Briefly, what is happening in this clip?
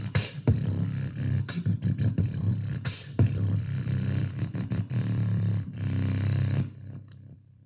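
Vocal beatboxing into a handheld microphone, amplified through a pair of PA speakers: a heavy low bass line under sharp kick and snare hits.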